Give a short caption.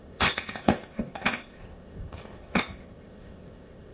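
Plates clinking as they are set down and stacked on a cabinet shelf, in about four short clusters of clinks.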